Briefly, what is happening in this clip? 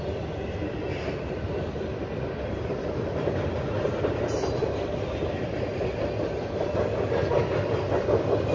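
Double-stack intermodal well cars rolling past close by.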